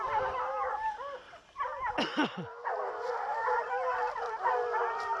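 A pack of hunting hounds baying together in full cry, many voices overlapping without a break, with one louder, closer call about two seconds in. They are giving tongue on a wild boar.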